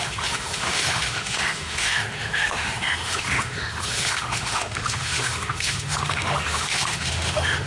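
Water splashing and trickling in an irregular stream of small spatters.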